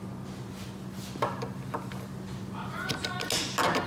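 Handling noise: a few light clicks and knocks, the sharpest about three and a half seconds in, over a faint low hum.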